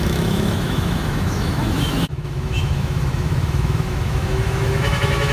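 Loud road traffic noise: vehicle engines running close by with a heavy, steady rumble, which dips for a moment about two seconds in.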